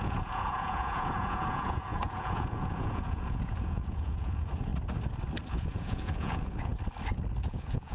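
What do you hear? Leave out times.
Mountain bike riding a dirt singletrack, heard from a bike-mounted camera: steady wind rush on the microphone and the rumble of the knobby front tyre on the trail, with frequent knocks and rattles from bumps.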